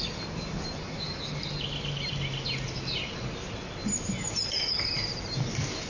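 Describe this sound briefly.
Small birds chirping again and again in the background.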